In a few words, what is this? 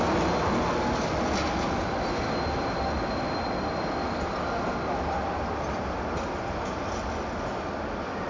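train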